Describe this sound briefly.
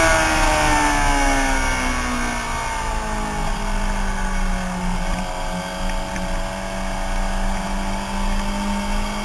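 Suzuki sportbike engine running on track, its pitch rising and falling as the bike speeds up and slows.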